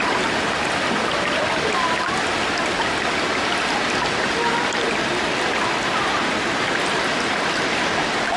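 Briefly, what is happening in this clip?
Steady, even rush of water from a waterfall pouring into its river.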